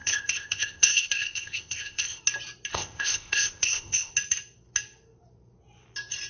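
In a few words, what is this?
spoon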